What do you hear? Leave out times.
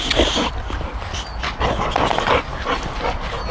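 Two boxer dogs panting hard after play, with scattered clicks and scuffs.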